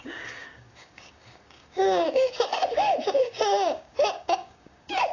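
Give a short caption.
Infant laughing and babbling in several high-pitched bursts, with short pauses between.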